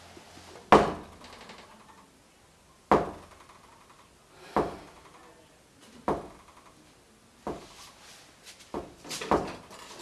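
Slow, irregular knocks on a wooden door, about seven, each dying away over about half a second, with a quicker few near the end.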